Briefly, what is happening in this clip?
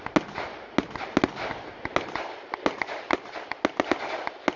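Ghengis category 4 firework cake firing.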